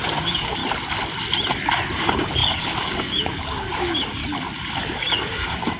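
A bird giving a short high call over and over, about once a second, over steady low outdoor noise.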